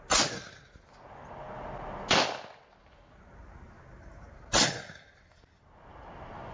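.45 Colt gunshots from a single-action revolver and a short scoped rifle: three sharp shots, about two to two and a half seconds apart, each followed by a brief echo.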